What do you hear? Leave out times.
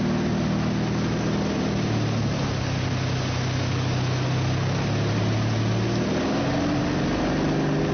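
Motorboat engine running under load towing a water skier, its pitch rising and falling with the throttle, over the rush of water from the wake.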